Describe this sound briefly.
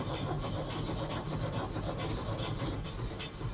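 1975 Ford 550 backhoe's diesel engine being cranked by the starter on a cold start, turning over in an even rhythm and wanting to go but not yet catching.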